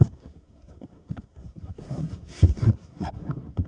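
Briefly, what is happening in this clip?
Handling noise: irregular muffled thumps and rustling as the recording device is handled with its microphone covered and rubbed.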